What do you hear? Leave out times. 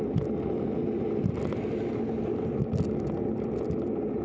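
Bicycle rolling along a concrete road: a steady rumble of tyre and wind noise.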